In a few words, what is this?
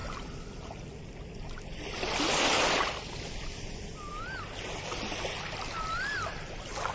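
ocean waves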